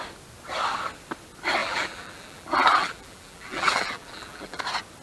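Gloved hand sweeping sawdust off a freshly carved wooden chair seat in short rustling strokes, about one a second.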